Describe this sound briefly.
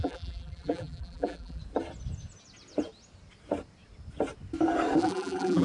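Cleaver chopping sausages into rounds on a wooden board.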